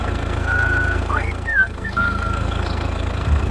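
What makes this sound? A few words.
tractor engine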